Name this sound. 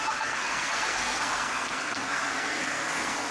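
crosswalk button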